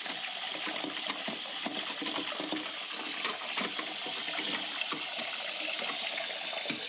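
Toilet cistern refilling after a flush: water runs in steadily through the float-operated inlet valve. Light clicks and knocks of plastic come from the new siphon being twisted into place.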